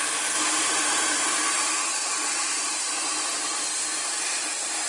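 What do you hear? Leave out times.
Plasma cutter arc hissing steadily as the CNC machine torch cuts through steel plate.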